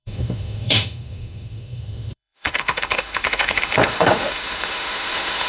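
An LED desk lamp's switch clicks once, sharply, about half a second in, over a low hum. After a short break, a fast, uneven run of light clicks and taps begins, with two heavier knocks in the middle.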